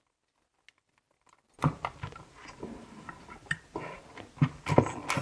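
Handling noise of a USB cable being wound in loops around a plastic floodlight housing: scattered clicks, taps and rustles of cord and plastic. It starts about two seconds in.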